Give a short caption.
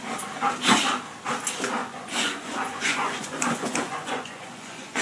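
Two German Shepherds play-fighting, giving irregular short dog vocal noises and panting.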